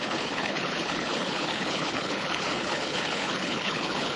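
Steady, even hiss of water noise with a fine, grainy texture.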